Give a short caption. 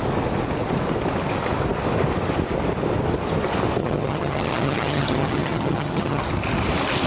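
Steady wind buffeting the microphone over the rush and splash of water, heard from on the water.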